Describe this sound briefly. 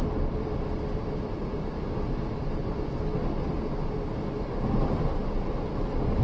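Interior running sound of a British Rail Class 317/7 electric multiple unit with nose-suspended traction motors.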